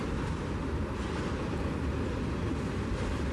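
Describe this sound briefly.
Freight train of tank cars rolling past close by: a steady rumble of steel wheels on rail, with a few brief sharp clicks from the wheels.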